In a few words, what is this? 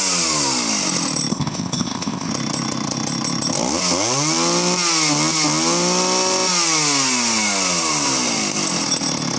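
chainsaw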